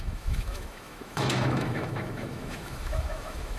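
A single loud metallic clank about a second in, with a short ringing decay, from a green steel bar gate being worked open. Crowd voices murmur underneath.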